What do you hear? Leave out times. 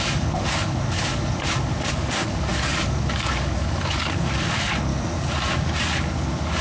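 Ground corn being shaken and sifted in a round woven bamboo sieve.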